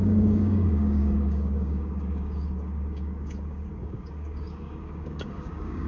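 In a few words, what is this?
vehicle engine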